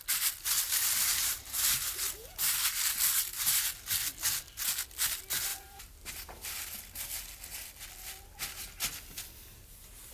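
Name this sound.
plastic bag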